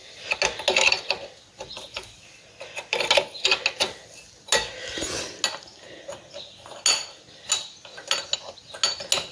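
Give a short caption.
Loose metal engine parts being handled and set down: irregular clinks, clicks and rubbing.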